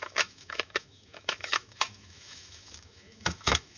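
Plastic ink pad cases being handled on a craft table: scattered light clicks and taps, with two sharper clicks about three and a half seconds in.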